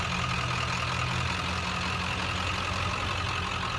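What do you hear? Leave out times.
1997 Ford F-250's 7.3 L Power Stroke turbo-diesel V8 idling steadily.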